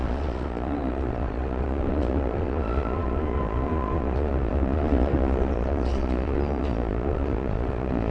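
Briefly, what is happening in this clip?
Class 68 diesel-electric locomotive's Caterpillar V16 engine running as it approaches hauling coaches.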